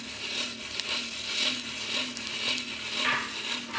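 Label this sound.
pot tinning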